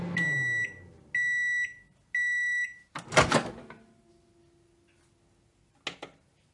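Microwave oven finishing: its running hum winds down, then three high beeps about a second apart signal the end of the cooking time. The door then clunks open loudly, followed by a faint hum and two small clicks.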